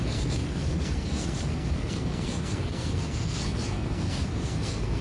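Footsteps scuffing on a paved ramp at a walking pace, about two steps a second, over a low steady rumble.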